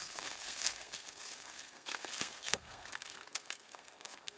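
An axe chopping a notch into a poplar trunk: a chop right at the start and a harder, louder one a little under three seconds in, with fainter ticks of wood between.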